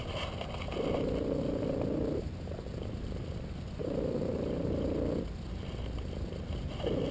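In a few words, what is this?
cat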